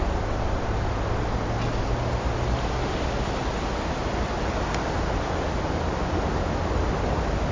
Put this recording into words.
Screeching tree/Vajkard/International Workshop of Art and Design/Zoom h4n